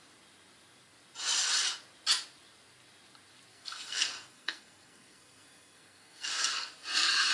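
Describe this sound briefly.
Spoon scraping and rubbing over blueberry topping and the rim of a springform cake pan.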